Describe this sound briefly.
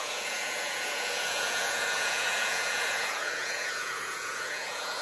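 Handheld hair dryer blowing steadily, its airstream pushing wet acrylic paint across a canvas in a Dutch pour. The rush of air swells and dips gently as the nozzle is moved over the canvas.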